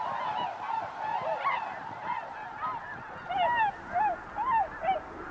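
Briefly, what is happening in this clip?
A flock of trumpeter swans calling: many overlapping short calls, each rising and falling in pitch.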